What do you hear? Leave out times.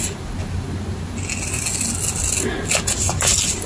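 Scissors cutting through a paper strip faced with washi tape, faint, in two runs of short snips.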